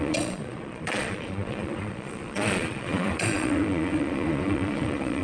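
Heat press machine giving off a steady low electrical hum, the noise problem it has. The hum stops with a click just after the start and comes back with another click about halfway through, with a few knocks and rustles from a T-shirt being laid on the platen.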